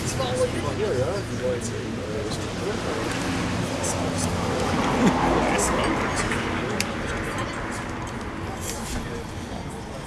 leipzig, im NochBesserLeben
im außencafé des NochBesserLeben in der merseburger straße ecke karl-heine-straße. straßenverkehr, stimmen der gäste. einige reagieren dann aufs mikrophon und machen absichtliche geräusche.
Leipzig, Deutschland, 31 August 2011, ~21:00